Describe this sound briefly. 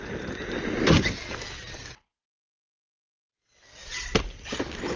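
Arrma Kraton V4 6S brushless RC monster truck running over gravel and dirt.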